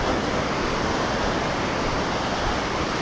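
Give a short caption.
Ocean surf washing onto a flat sandy beach in a steady wash, mixed with wind rumbling on the microphone.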